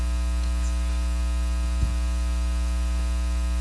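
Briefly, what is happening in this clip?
Steady electrical mains hum with a buzzy edge.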